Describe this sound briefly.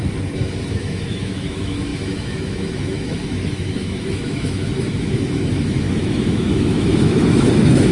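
Colas Rail Class 70 diesel locomotive.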